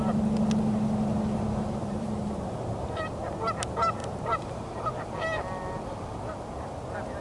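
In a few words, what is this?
goose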